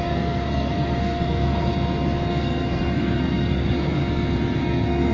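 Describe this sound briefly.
Helicopter cabin noise in flight: the loud, steady drone of the engine and rotors, with several steady whining tones over it.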